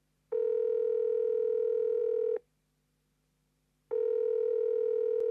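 Telephone ringback tone: a loud, steady, single-pitched tone rings for about two seconds, stops, then rings again. This is the line ringing before an automated phone menu answers.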